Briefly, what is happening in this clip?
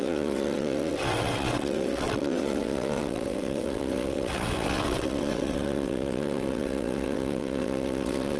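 Beta Xtrainer 300's two-stroke single-cylinder dirt bike engine running under riding load, its note rising and falling with the throttle. Occasional short knocks and clatter from the bike over rough ground.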